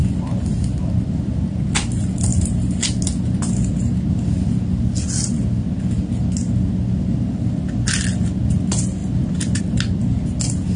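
Small knife scraping and trimming the stem and cap of a bitter bolete mushroom: soft, short scrapes at irregular intervals over a steady low hum.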